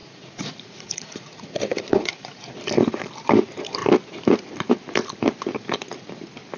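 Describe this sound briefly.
Chewing and biting of crumbly dry edible clay eaten with chocolate paste: irregular sharp crunches and clicks.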